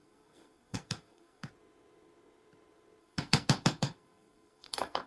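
Sharp knocks and clinks of steel parts as a new tapered roller bearing is set onto a differential carrier: a couple of knocks about half a second in, a quick run of about six near the middle, and two more near the end.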